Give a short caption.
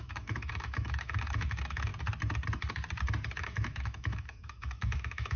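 Fast typing on an Epomaker EP84 mechanical keyboard with Gateron red linear switches.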